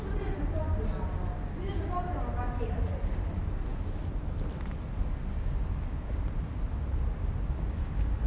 Pedestrian passage across/below Radio Rijeka building.